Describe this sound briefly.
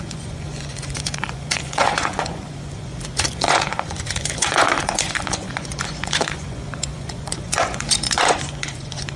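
Utility knife blade carving a bar of soap: repeated crunchy scraping strokes with short pauses between, as flakes and chunks break off.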